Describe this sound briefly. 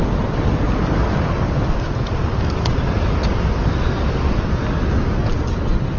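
Steady wind rumbling on the microphone, a low, even noise, over the wash of surf from high waves.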